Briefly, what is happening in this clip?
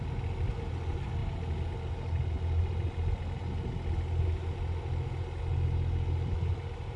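Kubota mini excavator's diesel engine running, its low rumble swelling and easing several times as the hydraulics work the boom.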